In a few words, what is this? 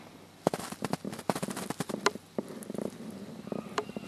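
clicks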